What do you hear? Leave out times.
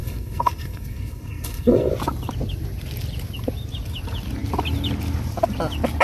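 Chickens clucking as they peck at food.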